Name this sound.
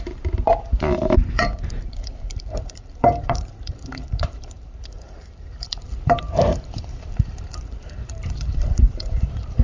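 food squelching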